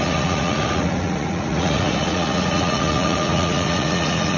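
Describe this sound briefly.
KOLB KBN I 65 CNC portal machine running: a steady low hum with higher whining tones that change in steps several times.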